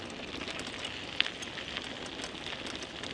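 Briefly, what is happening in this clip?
Steady crackling hiss of a bicycle ride: tyres rolling and wind on a chest-mounted camera's microphone, with a few sharp clicks.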